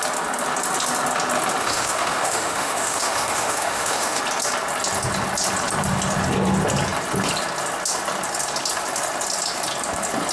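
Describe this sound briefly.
Automatic transmission fluid running in several thin streams off the edge of a loosened transmission pan into a drain tub, a steady pouring with a patter of small splashes. The fluid is now running freely rather than dripping, as the pan bolts are eased off.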